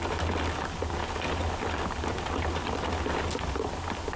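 Rain hitting a window pane, faint, with many small scattered ticks of drops. Beneath it runs a low steady hum.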